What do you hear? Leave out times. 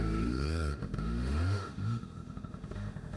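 Yamaha Big Wheel 80's small two-stroke single-cylinder engine revving hard close by, its pitch climbing and dropping as the semi-automatic box goes through the gears.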